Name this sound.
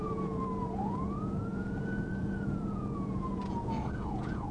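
police siren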